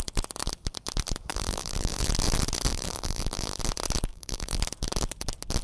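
A pack of dino egg crackling firecrackers (foil-wrapped crackle balls) going off together: a loud, rapid, dense crackle of many small pops, thickest through the middle and breaking into more separate pops near the end.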